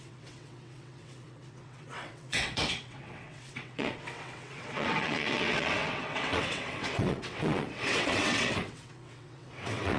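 A heavy wooden desk being carried and manoeuvred into place: a few sharp knocks, a longer scuffing noise midway, then three heavier thuds near the end as it is bumped and set down.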